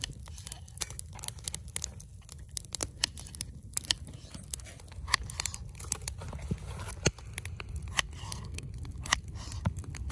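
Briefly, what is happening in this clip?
Wood campfire crackling: irregular sharp pops and snaps over a steady low rumble.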